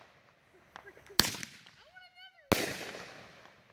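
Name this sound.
firework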